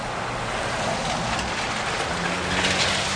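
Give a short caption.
Caterpillar wheeled excavator demolishing a house.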